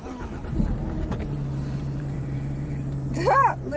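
Car engine running, heard from inside the cabin as a steady low hum that settles onto an even low tone about one and a half seconds in.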